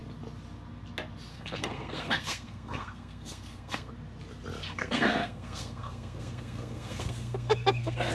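A French bulldog and a chihuahua making short dog vocal sounds as they wrestle in play, the loudest about four and a half seconds in and a few quick high-pitched ones near the end.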